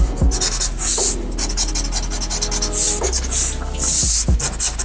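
Black marker pen scratching faintly across paper in a series of short strokes, inking stripes.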